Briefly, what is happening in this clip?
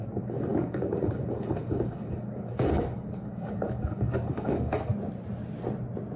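Cardboard box being opened and handled by hand: flaps rustling and scraping, with scattered taps and knocks.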